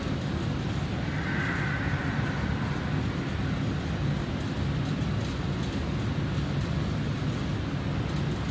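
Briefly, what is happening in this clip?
Steady low hum and hiss of room tone, even in level throughout, with a few faint high tones that come and go.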